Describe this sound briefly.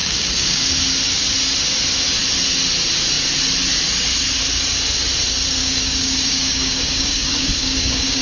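Vari-Air pneumatic grain conveyor running loaded, its tri-lobe blower driven at about 56 to 57 hertz and 7 PSI. It makes a steady rushing hiss with a constant hum.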